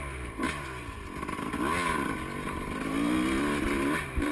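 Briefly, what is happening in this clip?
Dirt bike engine revving up and easing off several times as it rides away through sand.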